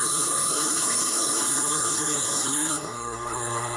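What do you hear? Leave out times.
Mini CNC wood lathe running with a steady electric hum made of several fixed tones.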